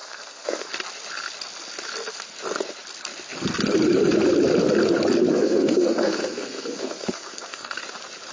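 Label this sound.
exhaled bubbles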